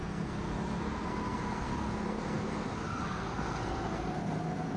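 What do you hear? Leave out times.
Rental go-kart's motor running at speed, heard from on board, its pitch rising and falling again and again as the kart accelerates down the straights and slows into the corners.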